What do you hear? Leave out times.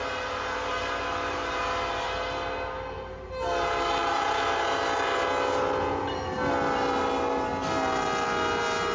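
Approaching diesel freight train sounding its multi-tone locomotive horn in a series of blasts that grow louder as it nears.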